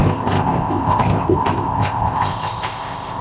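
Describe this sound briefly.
Fairground ghost train car rumbling and clattering along its track through the ride.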